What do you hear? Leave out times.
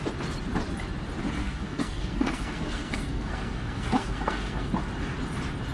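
Passenger train rolling into a station, heard from an open coach doorway.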